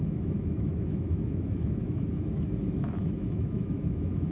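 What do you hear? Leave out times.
Steady cabin noise of an airliner in flight.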